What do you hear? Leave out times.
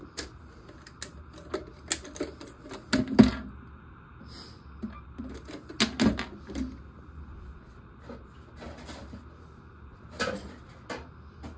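Plastic toilet fill-valve parts being handled and set down on a porcelain tank lid: scattered irregular clicks and light knocks, a few of them louder.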